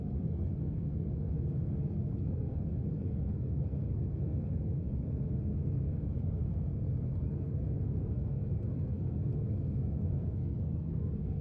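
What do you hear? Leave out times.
Steady, loud, low rumble heard inside the cabin of a Boeing 777 in flight, from its failed Pratt & Whitney PW4000 engine, which is burning with its cowling torn away, and the air rushing over it.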